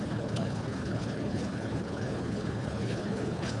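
A steady low rumble of background noise, even throughout, with no sudden sounds.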